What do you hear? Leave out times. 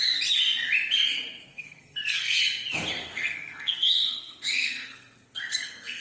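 Cockatiels chirping and calling in a dense, rapid stream of high chirps, broken by a few short pauses.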